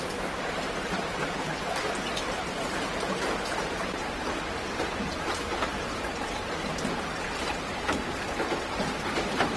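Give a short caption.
Steady rain falling on leafy garden plants: a dense, even hiss broken by many separate drop taps.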